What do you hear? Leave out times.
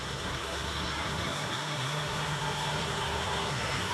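Kubota M6040SU tractor's four-cylinder diesel engine running steadily under load as it pulls a rotary tiller through a flooded paddy, with mud and water churning and splashing.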